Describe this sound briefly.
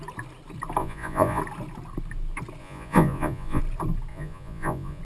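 Red canoe moving down a shallow river, water splashing and lapping against its hull.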